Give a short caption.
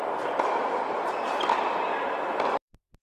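Tennis balls struck by racquets on an indoor court.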